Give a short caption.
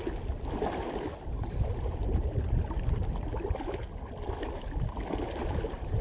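Small waves lapping against a rocky lakeshore, with wind rumbling on the microphone.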